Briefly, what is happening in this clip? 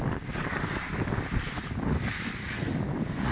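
Wind rumbling over the microphone of a camera moving down a ski slope, with the scrape of skis sliding over hard-packed snow coming and going.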